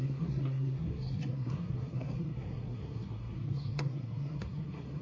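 A steady low hum of an engine running, with a few sharp clicks scattered through it.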